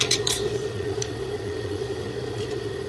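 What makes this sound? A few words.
scissors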